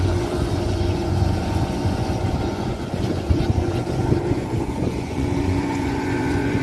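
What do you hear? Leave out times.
Atomic Barbwire radio-controlled speedboat with a 3S LiPo brushless motor running on the water.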